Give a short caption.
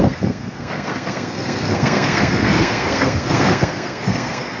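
Heavy rain and strong gusting wind in a thunderstorm.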